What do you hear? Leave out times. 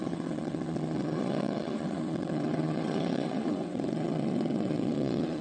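Engine of a radio-controlled model airplane running as it taxis on the ground.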